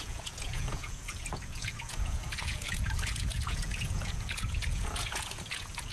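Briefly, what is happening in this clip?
Water splashing and trickling close by, with many irregular small clicks and knocks over a low rumble.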